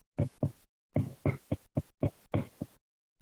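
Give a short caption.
Stylus tip tapping on a tablet's glass screen while handwriting.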